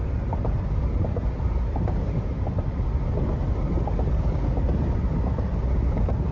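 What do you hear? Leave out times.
A bus driving along, heard from inside the cabin: a steady low rumble of engine and road noise, with a thin, constant whine running over it.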